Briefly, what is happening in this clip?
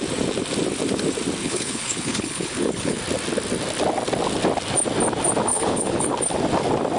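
Steady rush of wind on the microphone mixed with tyre and road noise from a bicycle riding downhill at speed.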